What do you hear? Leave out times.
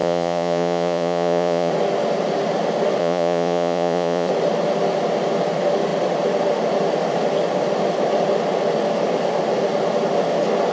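Steady whirring hum of a running machine, with a few constant tones in it.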